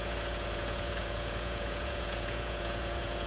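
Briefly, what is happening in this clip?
Compact excavator's diesel engine running steadily as its grapple lifts and swings a board.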